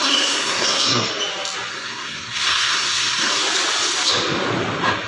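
CNC laser cutting machine cutting a metal sheet, a steady hiss of gas and spraying sparks from the cutting head. The hiss dips briefly about one and a half seconds in, then comes back.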